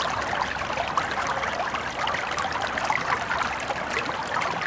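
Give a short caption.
Shallow stream running over stones: a steady, bubbling trickle and babble of water.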